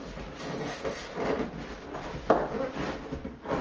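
A large cardboard shipping box being handled and a side flap pulled open: cardboard rubbing and scraping, with a sharp knock about two and a half seconds in.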